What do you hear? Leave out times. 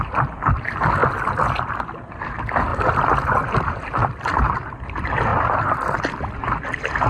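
Stand-up paddleboard on a lake: a paddle dipping in uneven strokes and water splashing and lapping close against the board.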